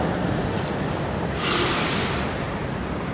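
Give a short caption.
Steady outdoor noise of wind on the microphone mixed with distant traffic.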